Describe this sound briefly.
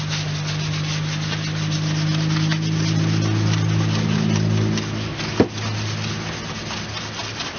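Sandpaper rubbing by hand along the wooden handle of a ball peen hammer, in repeated back-and-forth strokes.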